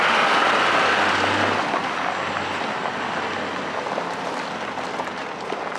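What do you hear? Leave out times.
Toyota Land Cruiser driving.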